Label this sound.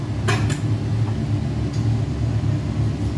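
kitchen knife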